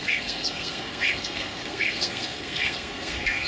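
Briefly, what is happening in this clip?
Small birds chirping in scattered short notes over faint, steady outdoor background noise.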